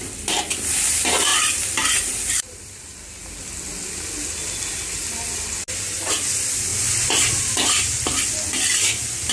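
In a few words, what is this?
stir-frying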